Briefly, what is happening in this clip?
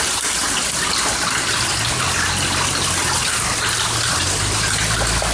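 Rainwater running steadily out of a gutter downspout and splashing onto a puddle on wet pavement.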